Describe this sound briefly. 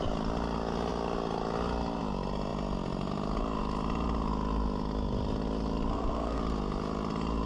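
Two-stroke chainsaw idling steadily.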